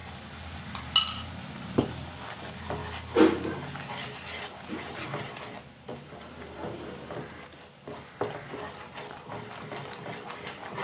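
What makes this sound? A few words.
stirring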